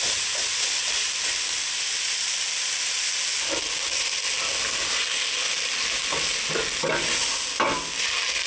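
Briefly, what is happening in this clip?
Sliced onions and garlic with a powdered spice blend sizzling as they sauté in a stainless steel pot, a wooden spoon scraping and stirring across the pot's bottom to keep them from sticking and burning. There is a steady hiss of frying with short scrapes scattered through it.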